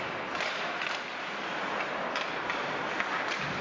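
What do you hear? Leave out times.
Ice hockey play: skate blades scraping and carving the ice under a steady rink noise, with scattered sharp clacks of sticks and puck.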